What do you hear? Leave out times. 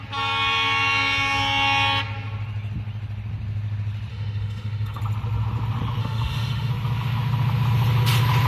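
Indian Railways locomotive horn: a brief toot.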